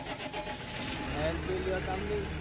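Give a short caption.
A truck's diesel engine being started: a click.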